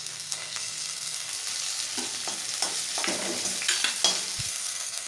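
Chopped capsicum and spring onion sizzling in hot oil in a steel kadai, stirred with a perforated steel spatula that scrapes against the pan several times in the second half, with one dull knock near the end.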